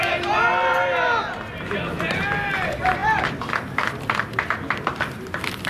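Loud, drawn-out shouts of voices calling across a baseball field: one long call for about the first second and a half, then shorter calls. After that comes a run of scattered sharp claps or clicks.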